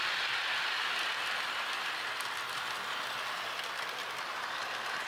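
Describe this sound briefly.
Lionel O gauge 0-6-0 toy steam locomotive and its cars rolling on three-rail track, a steady rattling of wheels on rail.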